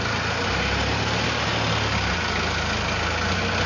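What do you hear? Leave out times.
Toyota 30 forklift's engine idling with a steady drone.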